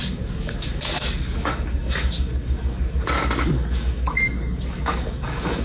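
Small dogs' claws clicking and scrabbling irregularly on a hardwood floor as they scuffle over a blanket, with a short whine about three seconds in.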